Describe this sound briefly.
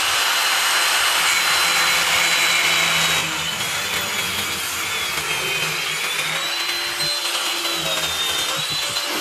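Angle grinder with a thin cut-off disc cutting through a motorcycle's rusty steel exhaust pipe.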